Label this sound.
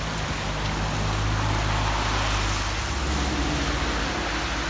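wind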